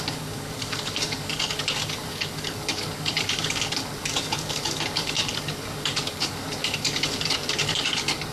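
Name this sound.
keyboard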